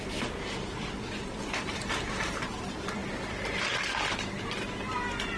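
Gloved hands handling plastic resin bottles: a few soft clicks, then a louder rustle and squeak of disposable gloves against plastic about three and a half seconds in.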